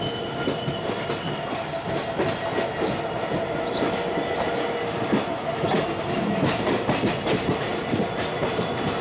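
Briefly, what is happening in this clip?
Passenger train running, heard from an open coach door: a steady rumble of wheels on rail with irregular clicks and clacks over joints and points, and a thin steady whine over it.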